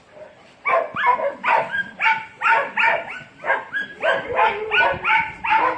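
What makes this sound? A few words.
dog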